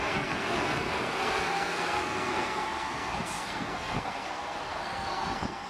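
OC Transpo city bus passing close by. Its engine and tyre noise swell up and hold steady, with a faint steady whine over it.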